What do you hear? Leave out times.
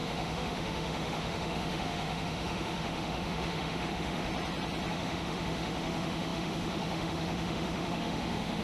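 Band sawmill running steadily.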